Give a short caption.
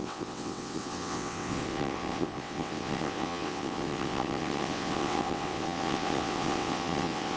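Wind rushing and buffeting over the microphone and a snowboard sliding and scraping over snow during a downhill run, with a faint steady whistle running through it.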